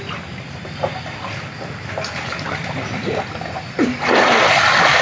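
Pond water splashing around people wading waist-deep: faint trickles and drips at first, then loud splashing about four seconds in.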